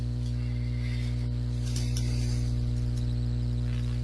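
Steady low electrical mains hum, a buzz with a stack of even overtones, with a few faint clicks.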